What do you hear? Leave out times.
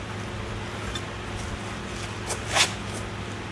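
Outboard lower unit gearcase being handled and fitted up toward the midsection, its driveshaft and shift rod being lined up: intermittent scraping and rubbing.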